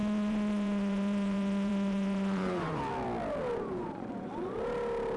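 Electric motor and propeller of a Finwing Penguin RC plane, picked up by the onboard camera microphone. It whines at a steady pitch under power, then the throttle is cut about two seconds in and the whine slides down as the prop slows. It swells briefly in pitch once more near the end before falling away again.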